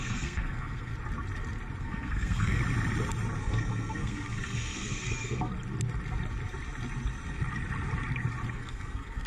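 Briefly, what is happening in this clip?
Underwater sound on a scuba dive.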